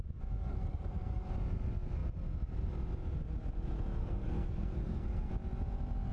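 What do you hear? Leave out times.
Kawasaki Ninja 650R parallel-twin engine heard on the move under heavy wind noise, its pitch rising and falling with throttle and gear changes.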